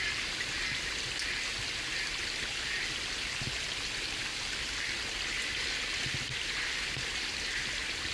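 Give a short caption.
Swollen, flooded river running steadily: an even, faint rush of water with scattered small ticks.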